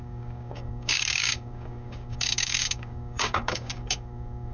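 Three short bursts of hiss, then a quick run of sharp mechanical clicks, over a faint steady low hum.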